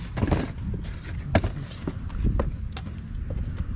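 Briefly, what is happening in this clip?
Rustling and short knocks of things being handled in a cardboard box, over a low rumble of wind on the microphone.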